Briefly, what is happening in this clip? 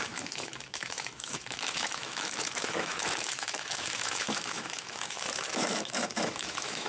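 Plastic bags and papers crinkling and rustling irregularly under a Nile monitor lizard crawling over them.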